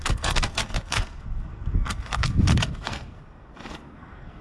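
A quick run of sharp clicks and crackles in two bursts, with one more near the end.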